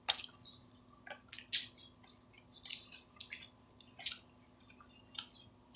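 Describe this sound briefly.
Eating sounds: a metal spoon clicking and scraping against a plastic food container, with chewing, as many short irregular clicks.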